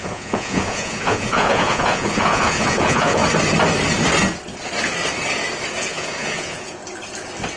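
Coal-loaded steel mine cart pushed by hand along narrow-gauge rails, its wheels rolling and clattering with irregular knocks, loudest from about one and a half to four and a half seconds in, then fading to a quieter rumble.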